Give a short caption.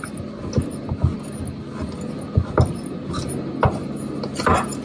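A cardboard box of rice being torn open.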